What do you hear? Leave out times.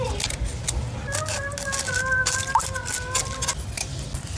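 Serrated kitchen scissors scraping scales off small fish and snipping fins: a run of short scratchy clicks and snips.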